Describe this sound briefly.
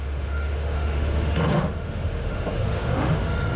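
Many irregular metal clanks and knocks over a steady low engine rumble: straps and winches being worked while a load is secured on a flatbed trailer.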